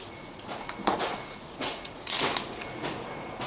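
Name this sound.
ratchet wrench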